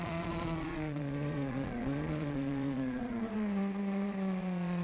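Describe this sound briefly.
Onboard sound of a racing motorcycle's engine at race pace. The pitch climbs under acceleration and sinks into the corners, several times over, with a few sudden drops where gears change.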